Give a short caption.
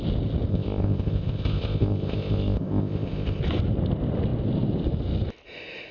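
Mountain bike ride on a dirt trail heard from the rider's camera.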